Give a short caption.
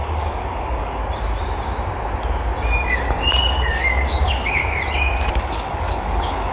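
Small birds chirping in short bursts over steady outdoor background noise.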